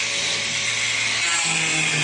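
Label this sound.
power tool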